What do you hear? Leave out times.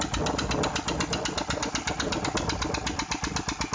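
Single-cylinder stationary diesel engine running steadily with an even, rapid beat, belt-driving a gearbox and an irrigation water pump that is delivering water.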